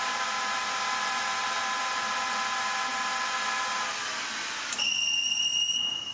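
LeBlond toolmaker's lathe headstock running with a steady multi-tone gear whine. The whine dies away about four seconds in when the spindle is shut off. About five seconds in a click brings a loud, high-pitched squeal for about a second and a half as the lathe's electric brake stops the spindle.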